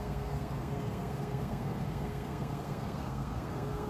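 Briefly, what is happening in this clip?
Steady road and engine noise inside the cabin of a car moving at highway speed, with a constant low hum.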